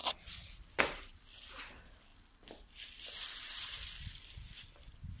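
Plastic bag crinkling close to the microphone as it is carried, with soft footsteps and a few sharp handling knocks, the loudest about half a second in.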